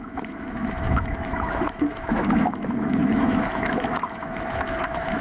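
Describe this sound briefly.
Muffled underwater noise picked up by a camera held under the sea surface: a steady hum over swishing water.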